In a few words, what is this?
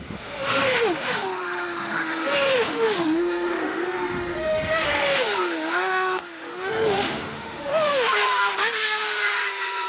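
motorcycle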